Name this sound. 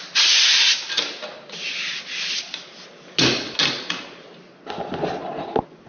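pole sander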